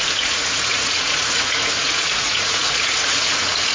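Masala-coated sardines shallow-frying in coconut oil on a low flame: a steady sizzle with many small crackles.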